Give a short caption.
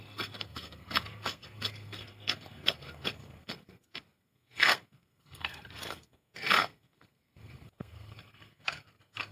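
Hands scooping and pressing potting soil in a metal pot: scattered scrapes, rustles and taps.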